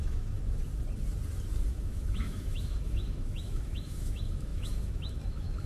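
A bird calling a quick series of short rising chirps, about three a second, starting a little before the middle and stopping near the end, over a steady low rumble.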